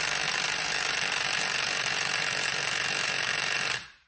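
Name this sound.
impact wrench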